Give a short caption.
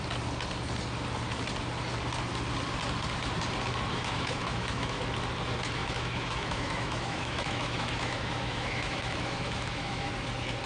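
HO-scale model train of Amtrak Superliner cars rolling on sectional track, its wheels clicking irregularly over the rail joints, over a steady low hum.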